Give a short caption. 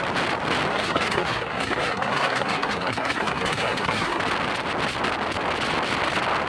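Steady rush of wind over the camera microphone on a motorcycle riding at road speed, with the motorcycle's engine and tyre noise underneath.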